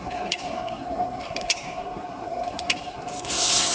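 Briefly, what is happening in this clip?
Steel balls and plastic spacer blocks clicking and knocking as they are pushed by hand into the raceway of a slewing bearing, with several short rustling swishes and a steady high hum throughout.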